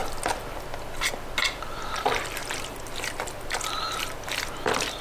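Barbecued chicken being shredded in a plastic tub with pronged shredding tools: irregular wet squishes of the sauced meat and clicks of the tines against the tub.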